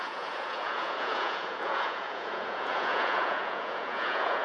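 Boeing 737 airliner's jet engines running loud just after touchdown on the runway, a steady rushing roar that swells about two and a half seconds in, then cuts off abruptly near the end.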